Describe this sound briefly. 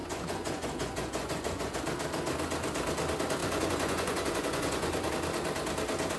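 CNY portable computerized embroidery machine stitching a design: the needle and rotary hook clatter in a rapid, steady run of stitches.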